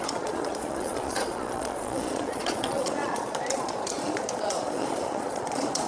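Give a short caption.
Distant, indistinct voices with scattered light clicks.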